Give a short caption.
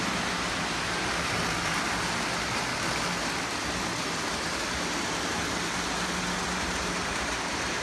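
Lionel O-scale steam locomotive and passenger cars running steadily on three-rail track: an even rolling rumble of wheels and motor.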